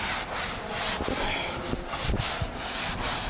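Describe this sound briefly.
Chalkboard duster rubbing over a blackboard in repeated back-and-forth strokes, wiping off chalk writing.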